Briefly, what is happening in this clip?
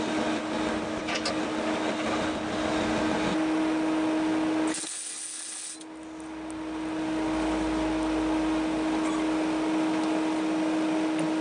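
MIG welding a nut onto a steel foot plate: the arc crackles and hisses in several separate bursts over a steady hum.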